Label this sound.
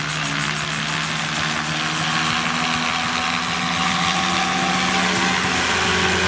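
gyrocopter engine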